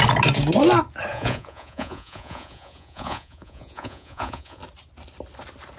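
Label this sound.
hammer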